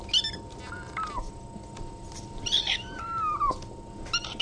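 Kittens mewing: four or five short, high calls that fall in pitch, with a longer one near the middle.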